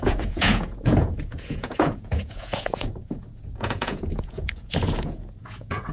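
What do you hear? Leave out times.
Rhodesian ridgeback puppy playing with a rubber balloon: scattered light bumps and knocks.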